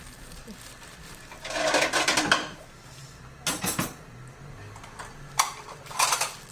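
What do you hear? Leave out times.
Kitchen hand-work noises while a large gimbap roll is shaped: plastic food-prep gloves crinkling against the pressed rice, with scattered sharp clinks and knocks of utensils on the counter.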